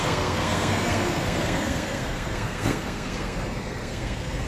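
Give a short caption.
Slow, heavy road traffic: truck and car engines running and tyres on the road, with vehicles passing close.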